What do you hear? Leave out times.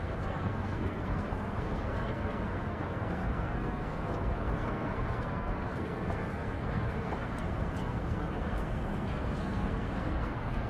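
Outdoor ambience of a busy pedestrian harbour promenade: a steady low rumble with the voices of passers-by talking.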